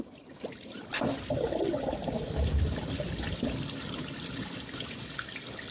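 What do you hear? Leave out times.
Engine coolant pouring and splashing out of the Audi 2.0 TDI engine where the water pump is being removed, a steady running stream.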